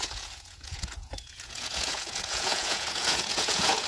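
Thin plastic bag crinkling as it is handled and pulled open, a packet of mothballs.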